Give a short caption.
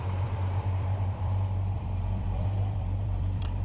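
1967 Oldsmobile 442's 400 cubic-inch V8 idling steadily with a deep, slightly uneven low note.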